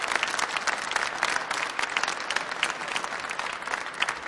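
Applause from a few dozen people clapping, a dense run of hand claps that eases off slightly near the end.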